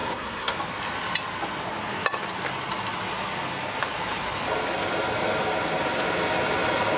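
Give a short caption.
Food frying and bubbling in a wok over a roaring gas burner, with scattered sharp clanks of a metal spatula against the wok.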